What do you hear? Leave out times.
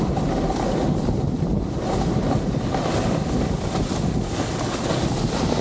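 Wind buffeting the camera microphone at speed during a descent, mixed with the steady hiss and scrape of sliding over packed snow.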